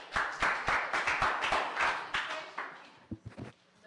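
Audience applauding, dying away after about three seconds with a few last claps.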